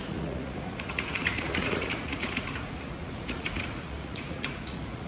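Typing on a computer keyboard: a quick run of key clicks about a second in, then a few scattered keystrokes.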